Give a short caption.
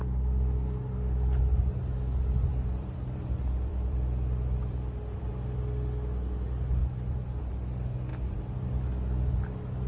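Grand Central Class 180 diesel multiple unit passing the level crossing: a steady engine drone with a low rumble that holds for the whole stretch.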